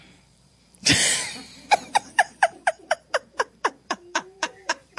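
A woman laughing: a breathy burst about a second in, then a long run of short "ha" pulses, about five a second, each dropping in pitch and fading toward the end.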